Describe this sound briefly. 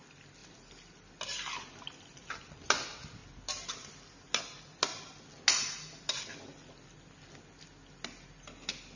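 A slotted metal spatula stirring beef masala in a metal wok, scraping and knocking against the pan about a dozen times at an uneven pace.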